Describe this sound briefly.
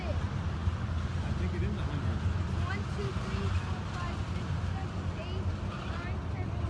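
Freight train of tank cars rolling past at steady speed, a continuous low rumble with no let-up.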